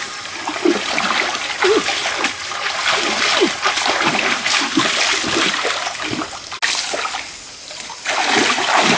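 Water in a shallow, muddy stream splashing and sloshing as a person wades and works through it by hand, with irregular hollow plops. It eases off briefly about six and a half seconds in, then picks up again.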